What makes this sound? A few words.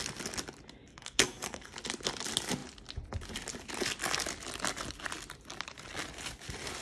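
plastic wrap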